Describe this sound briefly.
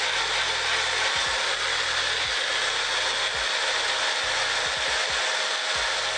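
Electric blender running loud and steady, blending a green smoothie of apple, celery, cucumber and ginger with almond butter.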